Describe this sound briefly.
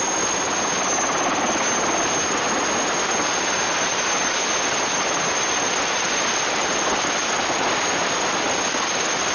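SA330J Puma helicopter hovering close by.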